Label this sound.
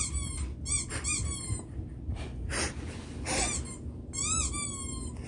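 dog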